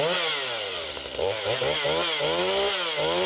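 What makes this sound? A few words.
chainsaw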